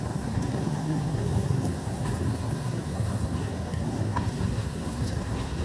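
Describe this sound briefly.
Thinly sliced onions frying in hot oil in a frying pan: a steady soft sizzle with a few small pops.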